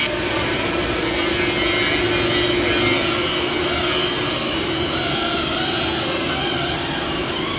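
Steady workshop machinery noise with a constant low hum, starting just after the start and running unchanged.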